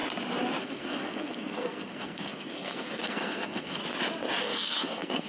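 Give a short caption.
Thin clear plastic bottle crinkling and clicking as it is held and turned in the hand: scattered sharp clicks and short rustles.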